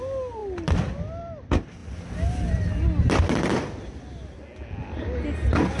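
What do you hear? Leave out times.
Aerial fireworks bursting.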